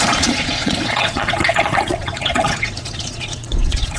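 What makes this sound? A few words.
water trickle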